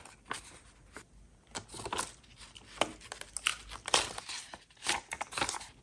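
Stiff paper rustling as it is handled, with sharp clicks from hand-held hole-punch pliers punching holes for eyelets.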